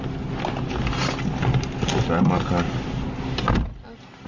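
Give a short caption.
Steady low hum of a car idling, heard inside the cabin, with a few sharp clicks and knocks from handling things in the car.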